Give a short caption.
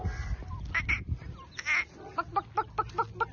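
Domestic chickens calling: a couple of louder squawks.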